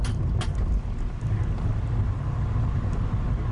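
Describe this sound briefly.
A car driving: a steady rumble of engine and tyres on the road.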